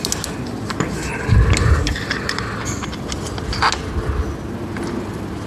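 Scattered light metal clicks and scrapes of a hand-held socket driver with an 8 mm socket being fitted onto and turning a motorcycle's oil filter screen cover bolts, with a brief low handling bump about one and a half seconds in.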